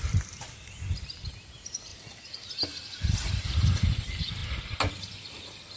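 Outdoor pond ambience: wind buffeting the microphone in irregular low rumbling gusts, with faint bird chirps in the background. There is one sharp click about four and a half seconds in.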